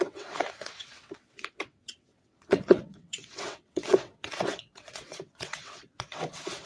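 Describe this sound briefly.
Close-up chewing and crunching of a mouthful spooned from a plastic tub, with the plastic spoon scraping in the tub.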